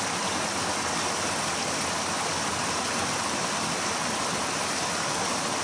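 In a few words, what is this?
stream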